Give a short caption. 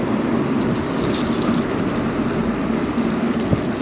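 Steady rush of wind and road noise from a bicycle ridden along a city street, with traffic around it.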